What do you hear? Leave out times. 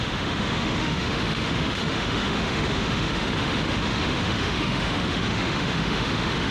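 A fast-flowing river rushing in a loud, steady hiss, with a few faint knocks.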